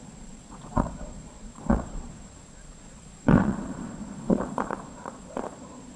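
Fireworks bursting overhead: two bangs about a second apart, a much louder bang a moment later with a short echoing tail, then a quick run of smaller pops.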